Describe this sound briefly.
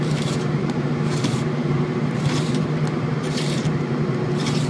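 Handheld funnel spiral slicer cutting a zucchini into noodle strands.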